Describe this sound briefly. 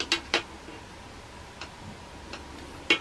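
Scattered light clicks and metallic clinks of small tools and a thin repair rod being handled on a metal tray.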